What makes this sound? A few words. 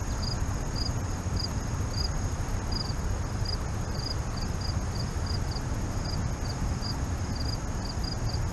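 cricket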